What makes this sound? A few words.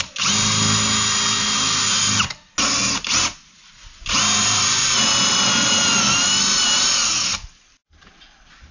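drill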